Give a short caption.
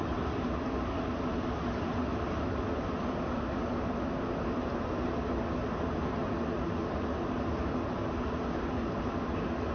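Montreal Metro Azur (MPM-10) rubber-tyred metro train heard from inside the car as it pulls out of a station and runs through the tunnel.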